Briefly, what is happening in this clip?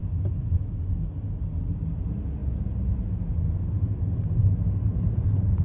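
Steady low rumble of a car's engine and tyres, heard from inside the moving car, with a few faint clicks here and there.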